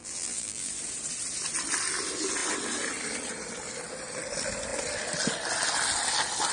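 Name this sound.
hose water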